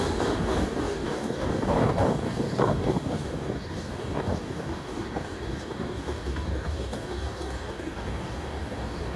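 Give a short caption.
Mixed freight train of centerbeam flatcars, tank cars and covered hoppers rolling past, steel wheels clacking over the rail joints.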